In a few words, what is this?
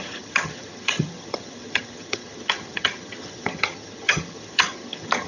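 slime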